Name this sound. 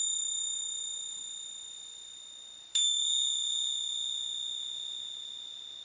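bell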